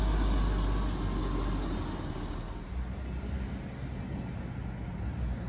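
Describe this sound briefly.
Cat 160M motor grader's diesel engine running close by as it plows snow.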